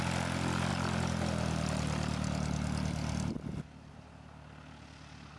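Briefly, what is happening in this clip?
A Continental A-65 four-cylinder, air-cooled aircraft engine runs steadily, heard loud from inside the cockpit.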